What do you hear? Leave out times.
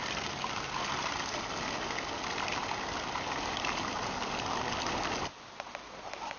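Water streaming from a fountain's two statues into its basin, a steady splashing.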